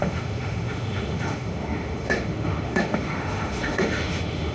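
Heavy butcher's cleaver chopping goat meat on a wooden stump block: a light knock just after the start, then four sharp chops roughly a second apart in the second half.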